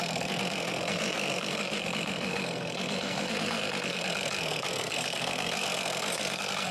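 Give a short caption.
Husqvarna 550 XP Mark II two-stroke chainsaw running and cutting through ash logs. The engine note rises and falls several times as the saw is revved and bears into the wood.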